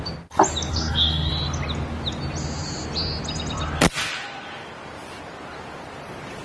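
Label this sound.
air rifle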